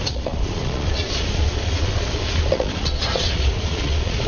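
Soaked rice noodles frying in a hot steel wok with a steady sizzle, a metal spatula scraping the pan now and then as they are stirred.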